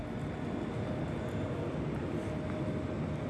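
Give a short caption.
Steady low rumble of metro-station background noise, with no distinct events standing out.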